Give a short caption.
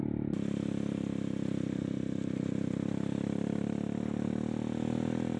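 Dirt bike engine running steadily under way, with wind and road noise.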